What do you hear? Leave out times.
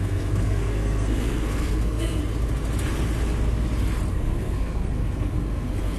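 Mahindra Bolero pickup running at low speed in town traffic, heard inside the cab: a steady low engine and road rumble.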